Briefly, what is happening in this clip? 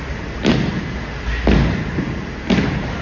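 A rifle drill team's unison stomps and rifle strikes on a hardwood court, echoing in a large hall.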